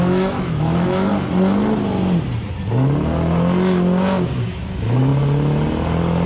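Pickup truck engine revving hard during a burnout, the pitch climbing, holding and dropping back about four times while the rear tyres spin.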